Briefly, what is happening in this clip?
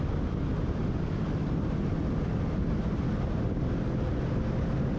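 Wind buffeting the microphone of a moving motorcycle, a steady rushing noise over the faint drone of the motorcycle's engine cruising at an even speed.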